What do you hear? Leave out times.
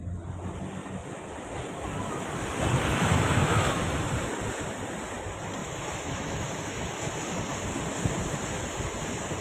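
Floodwater rushing and sloshing around a car's wheels and body as it drives slowly through a flooded street.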